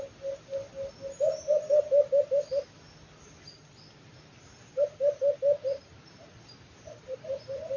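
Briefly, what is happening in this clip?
White-eared brown doves calling.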